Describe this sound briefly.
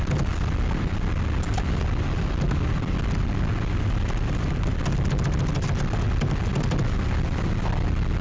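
Loud, steady rumbling noise from a faulty microphone, heaviest in the low end.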